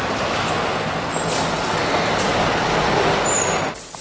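Steady vehicle and traffic noise with a low drone, which cuts off suddenly about three and a half seconds in, leaving faint room tone.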